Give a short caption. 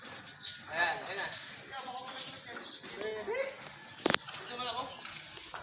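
Background talk of several people, not clearly worded.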